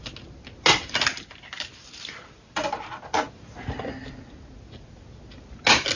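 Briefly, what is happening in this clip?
Handling of disc packaging: scattered clicks and knocks of cases being moved and set down, with short rustling and scraping between.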